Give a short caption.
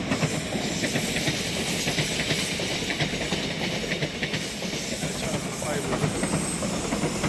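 A commuter electric train running past on the tracks below, with a steady rumble and rapid clicking of its wheels over the rail joints.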